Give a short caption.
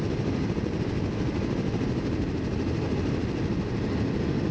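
Helicopter in level flight: loud, steady rotor and engine noise, a low rumble that does not change.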